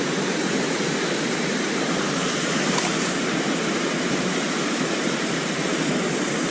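Ocean surf washing steadily on the beach: an even wash of noise with no single wave standing out.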